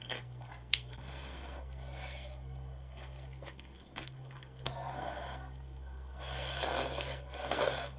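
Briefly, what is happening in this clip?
Close-miked chewing and crunching of food in irregular bursts.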